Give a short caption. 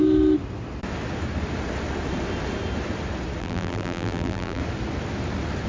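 Traffic on a rain-soaked road heard from inside a moving vehicle: a steady rush of tyres, rain and engine rumble.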